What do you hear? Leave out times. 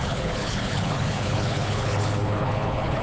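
RAF Puma twin-engine helicopter running, its turbines and rotor giving a loud, steady noise with no change in pitch or level.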